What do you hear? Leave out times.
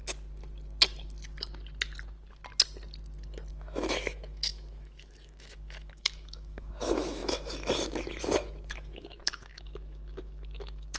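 Close-miked chewing and mouth sounds of eating spicy fish head: irregular wet smacks and clicks, with a few longer noisy stretches of sucking at the meat. A steady low electrical hum sits underneath.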